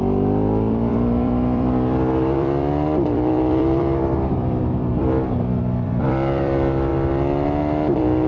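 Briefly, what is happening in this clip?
KTM 1290 Super Duke R's 1301 cc V-twin pulling hard through the gears, its pitch climbing in steps with a short break at each upshift.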